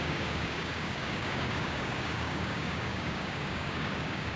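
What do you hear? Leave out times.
Surf breaking on a sandy beach.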